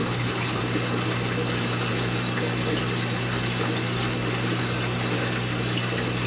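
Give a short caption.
Saltwater aquarium's circulating water trickling steadily, with a steady low hum from the tank's pump equipment.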